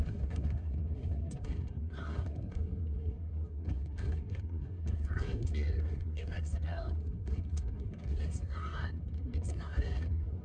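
Steady low road and engine rumble inside a moving van's cabin, with a woman talking over it in short stretches.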